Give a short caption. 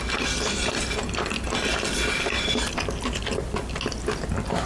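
Close-miked eating of fried cheese balls dipped in seasoned chicken sauce: repeated bites and crunches with chewing and wet, sticky mouth sounds.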